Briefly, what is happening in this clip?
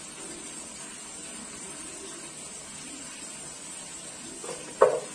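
Steel ladle stirring simmering paal kozhukattai (rice dumplings in coconut milk and jaggery) in a metal pot, over a steady soft hiss.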